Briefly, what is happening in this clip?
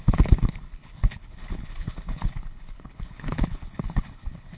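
Mountain bike riding downhill over a rough, rocky dirt track.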